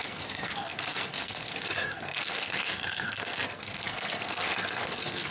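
Plastic wrapper of a Shin Ramyun instant-noodle packet crinkling and rustling as it is handled, in dense irregular crackles.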